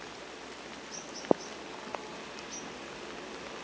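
Steady rain with drops pattering close to the microphone. A single sharp tap about one and a half seconds in is the loudest thing, with a smaller tap just after and a few faint high chirps.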